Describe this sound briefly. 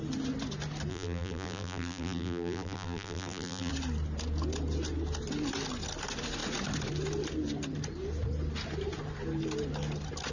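A group of domestic fancy pigeons cooing, with many short rising-and-falling coos overlapping one another all through, over a steady low hum.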